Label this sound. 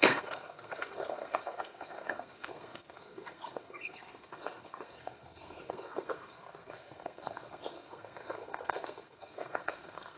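bird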